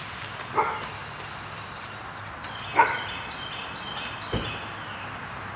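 A dog barks twice, about two seconds apart, over a steady low background hum, followed by a single low thump.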